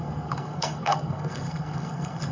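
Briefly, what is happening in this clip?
Scissors snipping a plastic package open.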